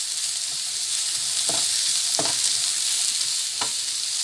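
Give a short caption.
Diced onion sizzling in hot oil in a nonstick frying pan, with a spatula now and then clicking and scraping against the pan as it is stirred.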